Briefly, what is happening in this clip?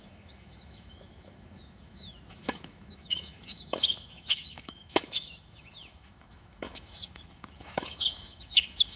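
Tennis rally on a hard court.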